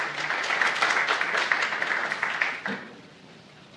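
Audience applauding at the end of a talk, dying away about three seconds in.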